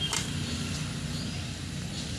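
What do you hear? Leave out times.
Outdoor ambience.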